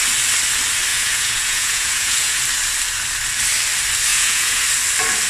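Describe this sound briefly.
Slices of spiced beef and chicken pastrami sizzling steadily in hot oil in a stainless steel frying pan.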